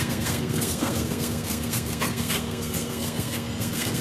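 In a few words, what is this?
plastic sheet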